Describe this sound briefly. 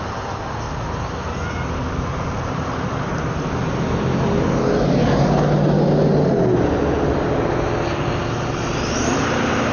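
Diesel engines of rail-mounted track maintenance machines running as they move along the track.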